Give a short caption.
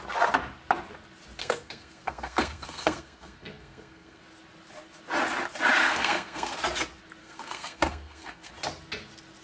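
Stiff-bristle hand brush scrubbing the rusty surface of a steel helmet in short, irregular strokes, mixed with knocks as the helmet and a plastic tray are handled.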